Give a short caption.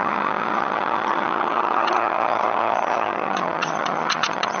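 Road traffic going by: a steady rush of tyre and engine noise.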